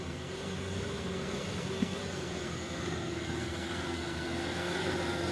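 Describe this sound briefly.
Off-road 4x4 truck engines running and revving as they crawl up a steep dirt trail, the engine pitch climbing and falling with the throttle.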